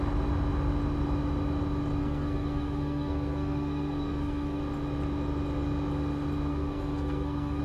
the city, the country & me: march 17, 2009